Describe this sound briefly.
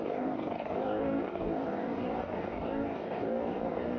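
Off-road vehicle engine under constant throttle changes on a rough trail, its pitch rising and falling again and again as it revs up and backs off.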